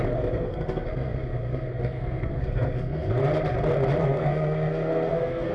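Ford Focus race car's turbocharged engine running hard, heard from inside the cockpit, while the car climbs with a failed turbo that is filling the cabin with smoke. The engine note drops about half a second in, holds lower, then climbs again about three seconds in.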